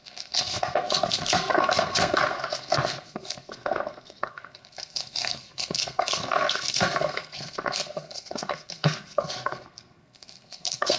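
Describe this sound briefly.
Kitchen knife slicing the kernels off a fresh corn cob, a crisp crackling with each stroke and kernels dropping into a plastic bowl.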